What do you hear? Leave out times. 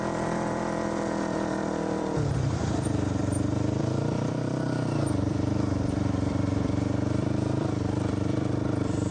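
Kawasaki Ninja 250 parallel-twin engine under way, pulling with its pitch slowly rising.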